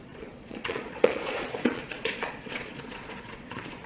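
Paper flour bag rustling as a measuring cup is scooped through the flour, with a run of irregular scrapes and light knocks starting about a second in.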